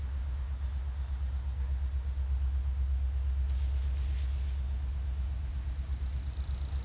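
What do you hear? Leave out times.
Low, steady rumble of an approaching freight train's diesel locomotives.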